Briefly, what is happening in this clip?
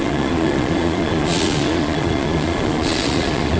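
Class 66 diesel locomotive's two-stroke V12 EMD engine running steadily as it pulls a freight train slowly past, a continuous drone with a steady hum. Several short hisses cut through.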